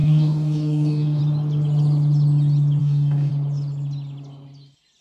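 Songbirds chirping over a steady low hum, the loudest sound. Both fade out and stop about five seconds in.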